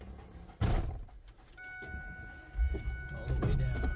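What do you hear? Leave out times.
Inside a Ford pickup's cab.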